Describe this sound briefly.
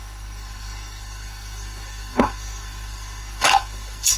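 A person drinking straight from the container: four sharp gulping swallows.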